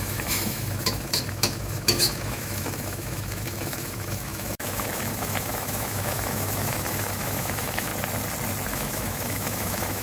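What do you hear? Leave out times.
A tofu and beef stir-fry in a thick sauce sizzling and bubbling in a steel wok.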